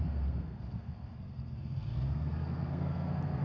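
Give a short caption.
Eight-cylinder gas engine of a 1973 Dodge 600 grain truck running steadily.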